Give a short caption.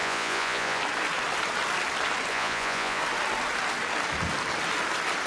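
A full theatre audience applauding.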